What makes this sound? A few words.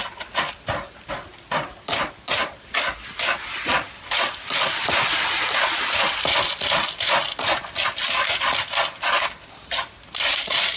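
cat litter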